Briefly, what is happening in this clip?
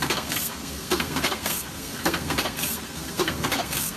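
Aluminium foil container press with a two-cavity smooth-wall container mould, cycling continuously as it stamps trays from foil strip. It makes repeated mechanical clacks in a steady rhythm over a constant machine hum.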